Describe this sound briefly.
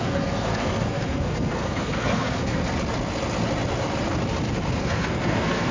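Continuous loud engine rumble and street noise, with scattered knocks and clatters.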